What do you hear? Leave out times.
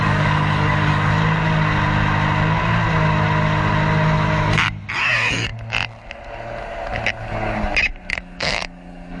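Mini jet boat's engine running steadily at speed.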